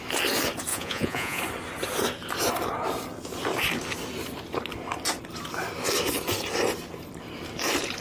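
Close-up eating sounds of people gnawing braised chicken heads: irregular biting, chewing and small crunches, with brief clicks.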